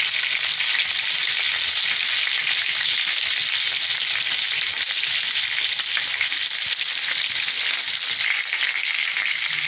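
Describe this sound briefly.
Marinated chicken leg pieces shallow-frying in hot oil in a nonstick pan: a steady, dense sizzle with fine crackling.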